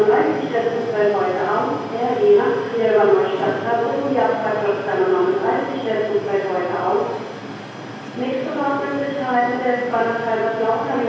Mannheim Hbf, Willy-Brandt-Platz, Mannheim, Deutschland - platform announcementsstorm sabine train canceld
after the storm sabine the rail traffic in germany collapsed for some hours, here a recording of the main station mannheim with corresponding announcements.
zoom h6